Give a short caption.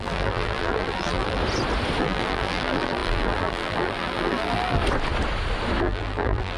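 Ocean water sloshing around a surfboard-mounted action camera, with wind on the microphone.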